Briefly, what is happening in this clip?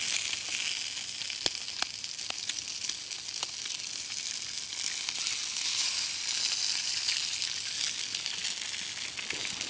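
Sausages and eggs sizzling in hot oil in a metal pan lid over a gas camping stove, with a few light taps and scrapes of a carved wooden spatula.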